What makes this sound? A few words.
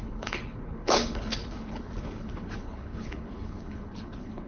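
slime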